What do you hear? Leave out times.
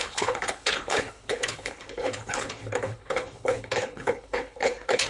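Quick, irregular clicking and tapping of plastic parts being handled and fitted while a reverse-osmosis filter is reassembled.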